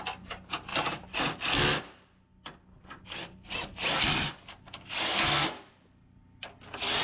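Power tool run in a series of short bursts, several about half a second long, driving fasteners as body parts are fitted to the truck.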